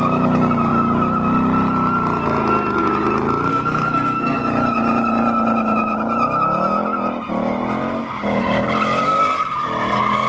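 A Ford Mustang GT's 5.0 V8 is held at high revs while its rear tyres squeal continuously in a smoky burnout. The engine note rises and falls as the car slides, and the high squeal weakens briefly before coming back strong near the end.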